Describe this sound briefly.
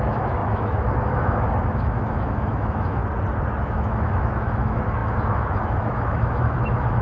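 Steady rush of river water flowing over a stony bed.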